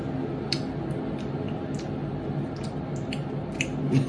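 Small plastic seasoning sachet being handled and torn open, giving a few scattered sharp crackles over a steady low hum.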